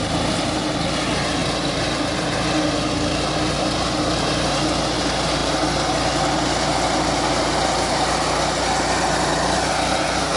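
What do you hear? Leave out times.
Small engine of a walk-behind two-wheel power reaper running steadily under load as the machine cuts tall fodder grass.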